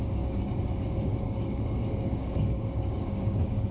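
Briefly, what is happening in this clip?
Class 754 diesel locomotive heard from inside its cab while under way: the V12 diesel engine runs steadily under the clatter and clicks of the wheels on the track.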